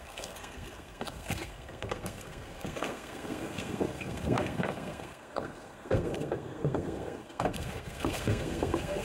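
Water splashing and wind buffeting the microphone, with several short sharp knocks, the loudest about halfway through.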